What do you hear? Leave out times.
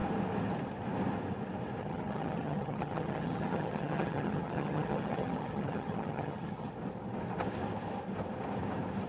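Strong wind buffeting a truck, heard from inside the cab: a steady low rumble that swells and eases slowly.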